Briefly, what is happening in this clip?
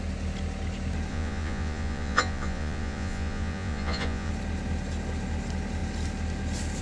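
An engine running steadily in the background, with scattered sharp metallic clinks of hand tools on a steel wheel hub.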